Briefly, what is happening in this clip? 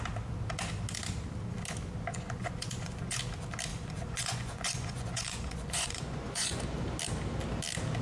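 Ratchet wrench clicking in short strokes as two 8 mm bolts are backed out.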